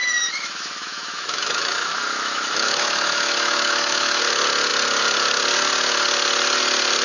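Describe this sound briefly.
Small petrol engine driving a portable band sawmill, running steadily as the blade goes through a log.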